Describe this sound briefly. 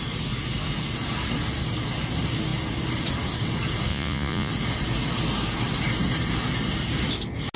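Aerosol parts cleaner sprayed in one long, steady hiss into the oil-fouled valve area of a Honda GX35 four-stroke brush-cutter's cylinder head, flushing out overfilled engine oil.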